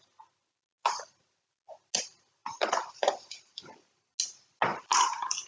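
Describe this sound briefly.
Backgammon checkers being picked up and set down on the board as a move is played: a string of short, irregular clicks and clacks.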